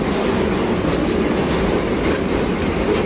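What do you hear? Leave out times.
Small park ride train running steadily along its track, heard from aboard the carriage: an even, unbroken rumble of wheels and motor.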